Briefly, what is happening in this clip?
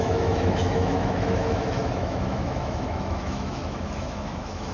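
Cando Rail diesel locomotive's multi-chime air horn sounding the level-crossing signal.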